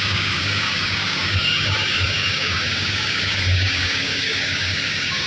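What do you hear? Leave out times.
A steady, even hiss with a few faint low thumps underneath.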